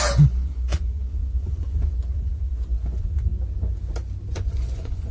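Steady low hum inside a passenger train carriage, with a sharp knock about a third of half a second in, then a low thud and scattered light clicks.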